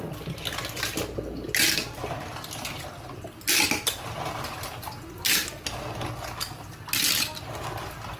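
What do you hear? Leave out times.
Clams being rinsed by hand in a bowl of water in a stainless steel sink.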